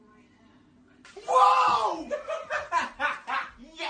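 A man's sudden loud scream of fright about a second in, followed by a string of shorter yells and shouts.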